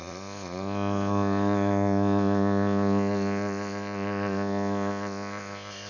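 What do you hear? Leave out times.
A ship's horn sounding one deep, unbroken note, held steady with slight swells in loudness.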